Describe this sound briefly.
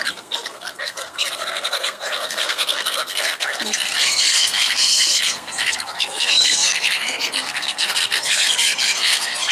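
A flock of black-headed gulls squabbling over food: a dense, continuous clamour of harsh calls and squeals, with wings flapping.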